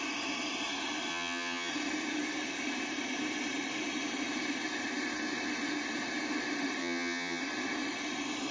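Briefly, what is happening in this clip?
SuperFlow flow bench running steadily, its motors drawing air through a cylinder head's intake port at about 27 inches of water test pressure, flowing about 212 CFM. A loud, even rush of air with steady tones held through it.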